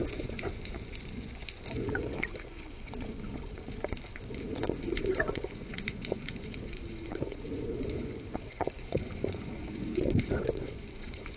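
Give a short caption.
Underwater sound heard through a diving camera's housing.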